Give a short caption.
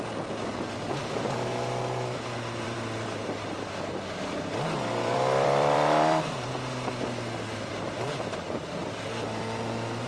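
Suzuki GSX-R 1000's inline-four engine heard on board at riding speed, with steady wind noise. Its revs climb several times as it accelerates out of bends and drop back between them.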